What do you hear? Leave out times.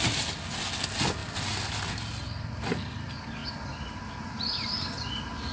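A motorised three-wheeler passes along the road.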